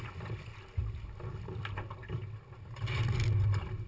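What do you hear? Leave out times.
Wind and water noise on a foiling International Moth sailing dinghy, picked up by a camera mounted on the boat: a steady low rumble of wind buffeting the microphone, with water rushing past.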